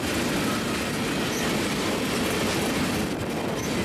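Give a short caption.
Freight cars rolling past close by: a steady, loud rumble and rattle of steel wheels on the rails.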